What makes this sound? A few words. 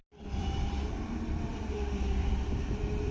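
excavator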